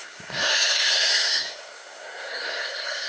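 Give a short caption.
A person breathing hard close to the microphone.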